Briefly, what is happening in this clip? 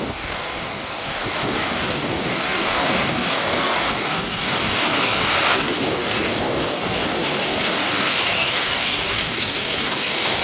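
Boeing 787 airliner on final approach with its landing gear down.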